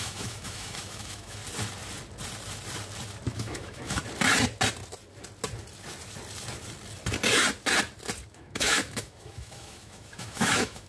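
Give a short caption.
Clear cellophane wrap crinkling and rustling as it is gathered and smoothed by hand over a domed tray.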